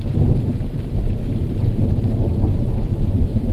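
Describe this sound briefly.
Steady rain with a long roll of thunder.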